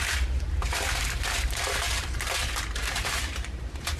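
Small plastic bags of diamond painting drills crinkling as they are picked up, handled and set down again, in a quick string of short rustles.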